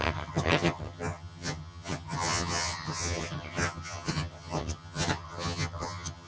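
Irregular rubbing and soft knocks, typical of a covered or handled phone microphone.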